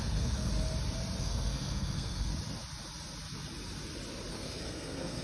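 Wind buffeting the microphone of a phone carried on a moving bicycle, over a steady hiss of road and traffic noise. The low rumble eases about two and a half seconds in.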